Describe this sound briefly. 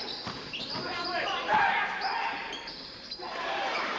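A basketball bouncing on a hardwood gym floor during play, with indistinct voices shouting in the echoing hall.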